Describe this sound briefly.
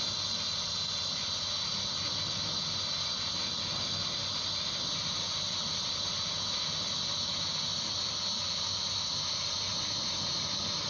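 Kamach CO2 tube laser cutter running a cutting job: a steady hiss of the air-assist jet at the cutting head, blended with the machine's fan and drive noise and two high steady whines.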